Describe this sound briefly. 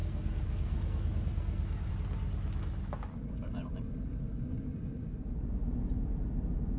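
Steady low rumble of a camper van running, heard from inside the cab.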